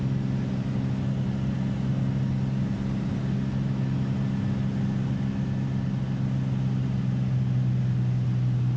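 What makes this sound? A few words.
airplane engine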